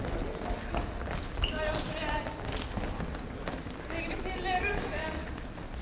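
Indistinct voices talking in a large hall, over a steady low hum, with a few short clicks and knocks.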